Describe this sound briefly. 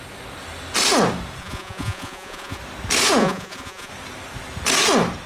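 Air ratchet run in five short bursts, each a hiss with a whine that falls in pitch as the tool spins down, backing out the oil pump bolts of a ZF 8HP eight-speed automatic transmission.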